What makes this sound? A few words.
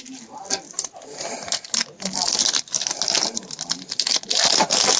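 foil wrapper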